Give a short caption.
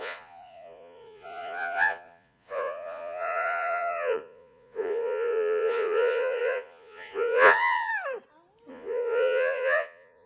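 Siberian huskies howling and yodelling in a string of about eight long, wavering calls that slide up and down in pitch.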